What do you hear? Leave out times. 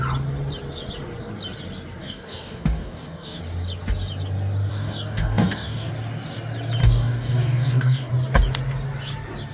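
A mattock chopping into packed dry earth, with repeated dull strikes as the soil is broken up, while small birds chirp throughout.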